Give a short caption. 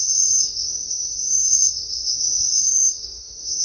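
Recorded chorus of early-autumn crickets trilling.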